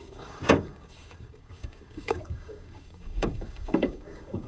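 About five short, sharp knocks and bumps spread over a few seconds, the loudest about a second in: gear and bodies bumping against the deck and gunwale of a small fishing boat.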